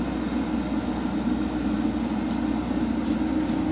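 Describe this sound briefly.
Komatsu PC200 hydraulic excavator's diesel engine running steadily under working load as it digs and dumps soil, with a few sharp metallic knocks from the bucket and boom and two spells of hissing rush.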